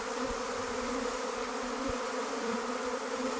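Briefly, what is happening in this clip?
Dense, steady buzzing of a honey bee swarm in flight, thousands of bees pouring out of and around the hive entrance as the colony swarms, with scattered soft low bumps.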